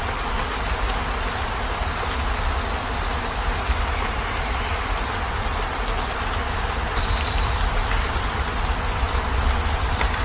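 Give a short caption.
Steady heavy rain falling on a campervan's roof and windows.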